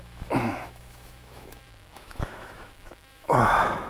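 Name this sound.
human groan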